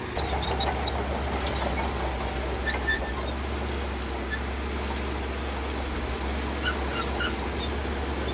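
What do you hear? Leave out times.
Heavy diesel construction machinery running steadily under load, with a strong low rumble.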